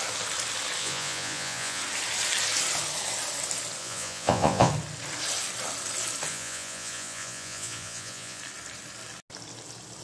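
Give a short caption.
Chopped onions sizzling in hot oil in a pan.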